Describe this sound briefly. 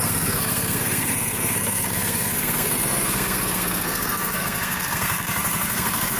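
Single-cylinder diesel engine of a Rusich T-12 12 hp mini tractor running steadily with a rapid, even firing beat while it plows snow.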